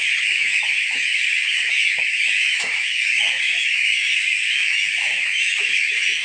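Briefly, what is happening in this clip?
A large flock of goslings (young geese, about 18 days old) peeping together in a dense, steady, high-pitched chorus.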